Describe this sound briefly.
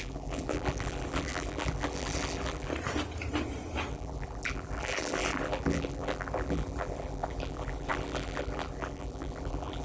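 Close-up chewing and mouth sounds of a person eating rice and egg curry by hand, with many small clicks and smacks.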